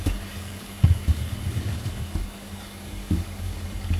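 A cat purring close to the microphone, a low steady rumble, with a few soft knocks about a second in and again near the end.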